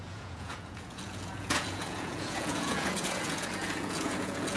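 City street sound: a low steady traffic engine hum, a sharp knock about one and a half seconds in, then passers-by talking close by as they walk past.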